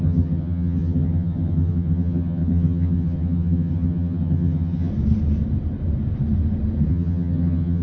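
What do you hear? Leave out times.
ABB UBp electric train on the narrow-gauge Roslagsbanan running along the line: a steady, continuous low rumble.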